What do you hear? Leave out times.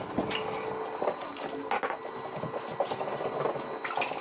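Irregular knocks, clatter and scuffing as large tractor tyres are rolled and shifted across the trailer's floor.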